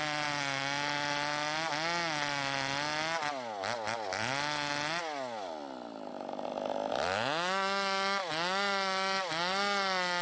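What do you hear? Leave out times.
Two-stroke chainsaw rip-cutting a log lengthwise into planks.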